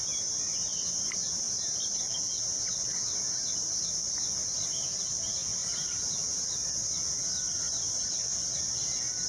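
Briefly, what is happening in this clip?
A steady, high-pitched insect drone.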